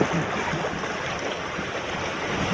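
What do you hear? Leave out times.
Small waves washing and breaking over shoreline rocks, with wind buffeting the microphone.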